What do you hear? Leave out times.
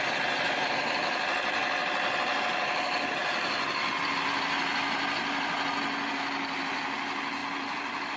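Diesel engine of a Caterpillar Challenger rubber-tracked tractor running steadily as it pushes snow with a front plow blade.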